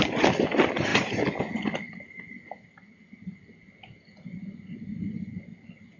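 Footsteps hurrying along a dirt path, with leaves brushing against the legs, for about two seconds, then stopping. After that only a faint low rumble, a few light ticks and a steady thin high tone remain.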